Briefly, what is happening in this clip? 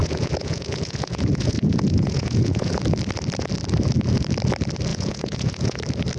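Wind buffeting the microphone of a camera on a moving vehicle in a rainstorm. The loud gusting rumble rises and falls, with rain spatter ticking on the mic and a steady hiss of wet road and rain.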